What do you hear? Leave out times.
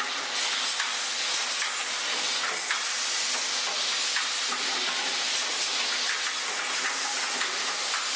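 Automatic four-lane shot glass filling machine running: a constant clatter of shot glasses knocking along the conveyors and chute, over a steady machine hum and hiss.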